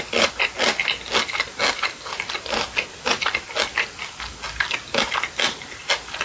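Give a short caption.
A person chewing food close to the microphone.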